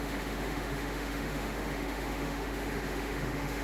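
Steady mechanical hum with a constant low tone, unchanging throughout.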